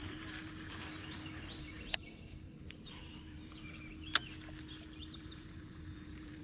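Small birds chirping over a steady low hum and outdoor background noise, with two sharp clicks: one about two seconds in and another about two seconds later.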